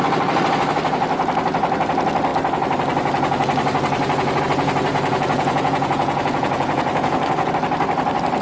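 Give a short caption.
Engine of a motor boat running steadily under way, a loud, even chugging drone.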